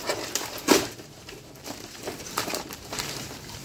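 Cardboard and plastic packing wrap rustling and crinkling as a parcel is torn open by hand, with a louder crack about half a second in and lighter, irregular rustles after it.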